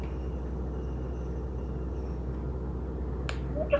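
Steady low electrical hum with faint background noise on an open call line, broken by one sharp click about three and a half seconds in. A voice begins just before the end.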